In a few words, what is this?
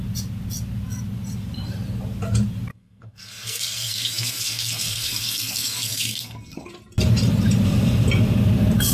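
safety razor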